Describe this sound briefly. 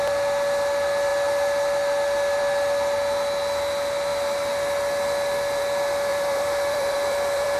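Handheld portable electric spray gun's motor running with a steady whine as it sprays paint.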